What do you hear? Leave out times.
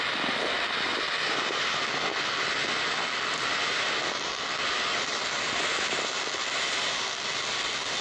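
Black smoke canister hissing steadily as it pours out smoke.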